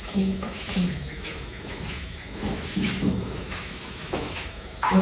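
Crickets chirping in a steady, continuous high-pitched chorus, with faint low voices now and then, most clearly near the end.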